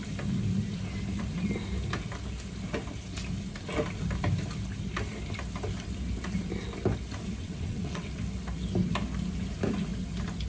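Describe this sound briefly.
A ladle stirring a thick mixture in a non-stick wok.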